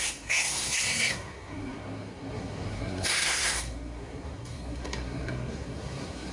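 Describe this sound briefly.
Compressed air blasting from an air hose into the head bolt holes of an engine block, in four short hissing blasts, blowing dirt out of the threads so the head bolts will torque down correctly.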